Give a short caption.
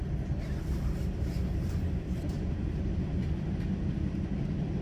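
New York City subway car of a Q train running at speed, heard from inside the car: a steady, loud low rumble of wheels on rails, with a few sharp clicks scattered through it.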